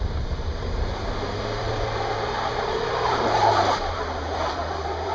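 A car driving on a snow-covered, icy road: a steady engine hum under the rush of tyre and road noise, with the engine note dropping about two thirds of the way through.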